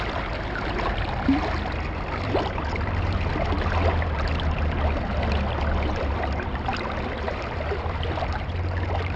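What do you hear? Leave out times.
Stream water rushing steadily through and around a small metal sampling sluice box set in the current.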